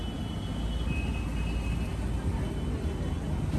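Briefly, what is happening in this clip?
Steady low rumble of road traffic, with a few faint high tones coming and going over it.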